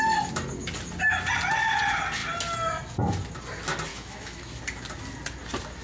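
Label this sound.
rooster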